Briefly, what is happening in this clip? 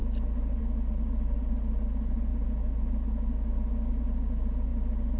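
Fiat 1200 Spyder's small four-cylinder engine idling steadily with the car standing still, a low, even hum.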